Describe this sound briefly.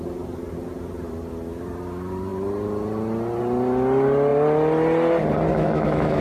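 Honda CB550's air-cooled inline-four through a Moto GP Werks exhaust, ridden up through the gears.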